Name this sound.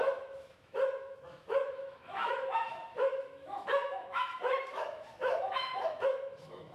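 dog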